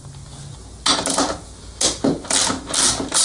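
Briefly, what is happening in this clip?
A socket ratchet clicks in quick runs as the 12 mm bolts holding a Suzuki DR650's side cover plates and seat are undone, with knocks from handling the plastic cover.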